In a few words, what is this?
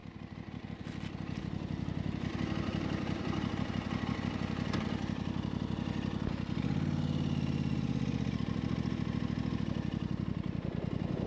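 motorcycle engine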